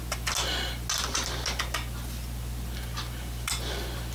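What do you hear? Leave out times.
Light clicks and taps of small metal carburetor parts being handled and fitted together by hand.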